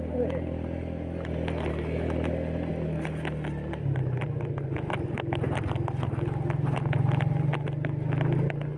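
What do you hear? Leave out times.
Yamaha Vega underbone motorcycle's single-cylinder four-stroke engine running under load while ridden on a rough dirt track, its pitch shifting in steps as the throttle and gears change.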